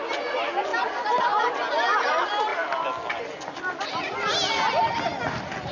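Many overlapping children's voices shouting and calling out during a youth football game, with one high call about four and a half seconds in.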